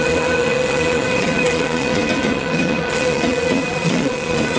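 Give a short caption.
Train running.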